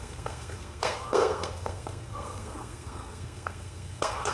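Shaving brush working lather over the face and neck: a few short, wet strokes, two sharp ones about a second in and several more near the end.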